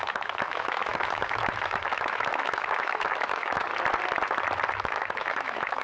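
A crowd applauding with many hands clapping. It starts suddenly and keeps up evenly throughout.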